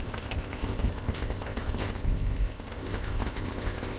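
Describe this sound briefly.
Wind buffeting the camera microphone during a fast mountain-bike descent, over the rumble of the Giant Trance 3's knobby tyres on dirt and rocks. Frequent small clicks and rattles from the bike's chain and parts run through it.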